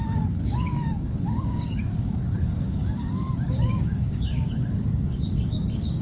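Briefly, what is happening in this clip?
Many short, high, arching chirping calls repeated at irregular intervals over steady low background noise.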